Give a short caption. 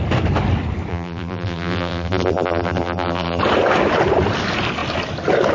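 Wind on the microphone and sea waves washing on the shore, a steady noise with a few brief louder surges.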